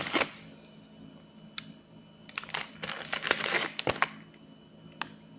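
Plastic crinkling and crackling in short bursts: a burst at the start, a single crackle just under two seconds in, a longer run of crackles a little after that, and one last click near the end.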